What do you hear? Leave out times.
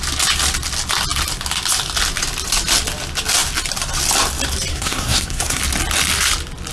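Sports card pack wrappers crinkling and tearing as packs are ripped open, a continuous stream of crackles and rustles.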